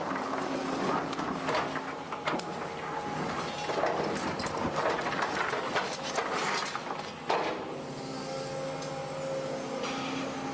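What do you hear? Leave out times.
Daewoo 220LC-V hydraulic excavator's diesel engine running under load while its bucket scrapes, knocks and crunches through broken reinforced concrete.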